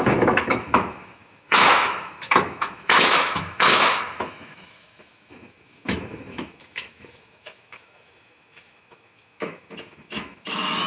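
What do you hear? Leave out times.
Door-jamb installation work with a pneumatic nail gun.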